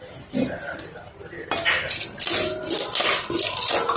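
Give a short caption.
A plastic fish scaler scraping scales off a fish in a stainless steel sink.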